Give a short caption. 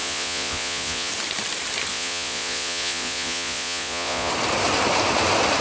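Heavy monsoon rain falling as a steady hiss.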